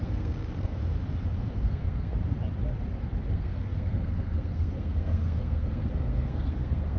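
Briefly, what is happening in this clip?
Steady city street traffic noise with a heavy low rumble, and indistinct voices of people nearby.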